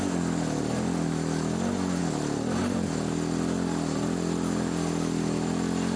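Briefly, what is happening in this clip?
1991 Honda Fourtrax 300 4x4 ATV's single-cylinder four-stroke engine running.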